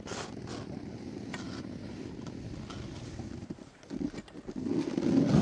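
Skis and ski boots scraping and crunching on packed snow as a fallen skier struggles back up, with a louder, longer scrape about four to five seconds in.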